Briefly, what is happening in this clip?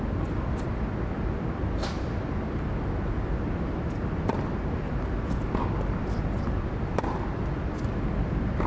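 Tennis ball struck by rackets during serves and a rally.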